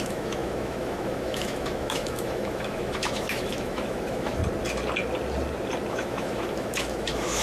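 Close-up mouth sounds of a man chewing and slurping spaghetti with meat sauce: scattered wet smacks and clicks over steady low room noise.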